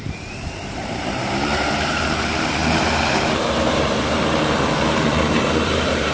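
EFT E616P six-rotor agricultural spraying drone spinning up its propellers and lifting off, with a rising whine as the motors speed up. It then hovers in a steady deep rotor hum, and the hum drops away at the very end as it sets down.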